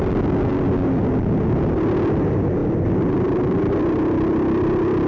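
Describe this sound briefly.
Go-kart engine running hard, heard from on board at close range and loud. Its pitch rises and falls as the throttle opens and closes through the corners.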